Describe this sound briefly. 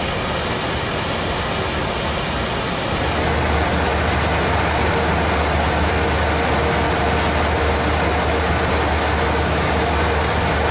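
Steady machine hum and rushing air noise inside a parked airliner's cockpit.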